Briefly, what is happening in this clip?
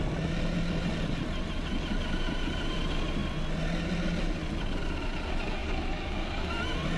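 Traxxas TRX-4 Defender RC crawler's electric motor and geared drivetrain whining, the pitch rising and falling again and again with the throttle.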